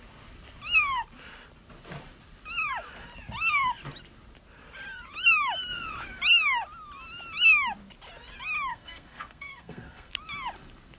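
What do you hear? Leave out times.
Young kittens crying for their mother: a run of high, thin mews, each falling in pitch, at times several overlapping.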